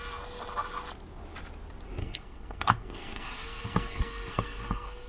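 Kaiweets ES20 cordless electric screwdriver running in reverse to back out small screws from a plastic device case. It makes a steady whir for about a second, pauses with a couple of small clicks, then runs again from about three seconds in.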